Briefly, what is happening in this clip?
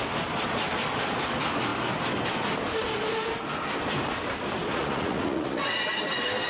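A steam locomotive passes close by.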